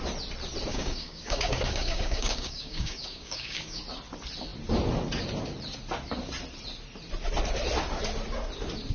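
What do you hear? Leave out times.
A flock of domestic pigeons cooing, with wings flapping now and then and many small clicks of beaks pecking grain off a concrete floor.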